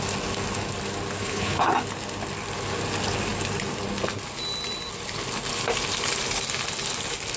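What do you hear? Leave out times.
Oyster-and-shrimp egg and starch batter frying in oil in a nonstick pan: a steady sizzle, with extra oil just added to crisp it. A few sharp knocks against the pan.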